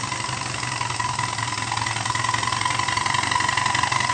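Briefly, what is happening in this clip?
A 7¼-inch gauge miniature train running with a steady drone and a pitched whine. It gets louder as it comes close.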